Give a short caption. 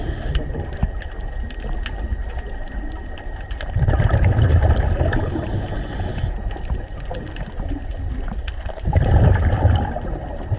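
Sea water heard from underwater: a steady wash of water noise.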